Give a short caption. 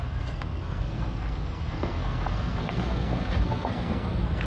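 A car engine running close by with a steady low rumble.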